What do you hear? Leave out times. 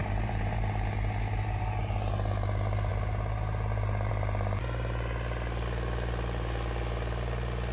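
John Deere tractor diesel engine running steadily under load while pulling a tine cultivator through ploughed soil.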